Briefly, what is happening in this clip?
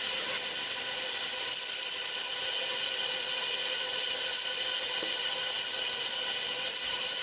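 Steady machine noise in a laser-marking workshop: an even hiss with several constant whining tones.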